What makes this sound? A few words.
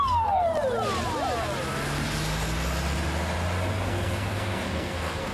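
police siren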